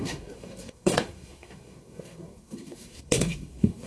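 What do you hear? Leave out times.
Dry gym chalk blocks being snapped and crushed by hand over a bed of chalk powder: soft crumbling and rustling, broken by several sharp cracks as pieces break.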